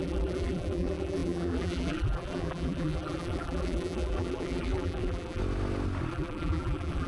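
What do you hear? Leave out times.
Dirt bike engine running hard, its pitch repeatedly climbing and dropping as the throttle is worked.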